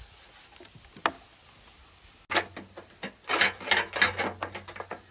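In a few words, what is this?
fowl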